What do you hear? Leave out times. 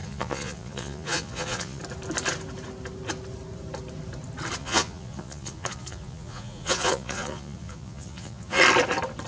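An empty plastic water bottle crackling, scraping and clattering on brick paving as a baby macaque paws and pushes it: irregular short crinkles and knocks.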